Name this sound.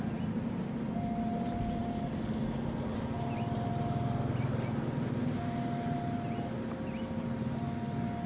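crossing alarm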